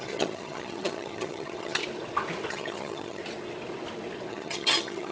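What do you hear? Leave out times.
Water bubbling in a stainless steel pot as greens are blanched, with a spoon clinking against the pot now and then. Water drains off a plate of greens and trickles back into the pot.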